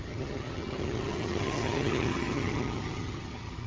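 A motor vehicle passing by, its rumble swelling to a peak about two seconds in and then fading away over a steady low hum.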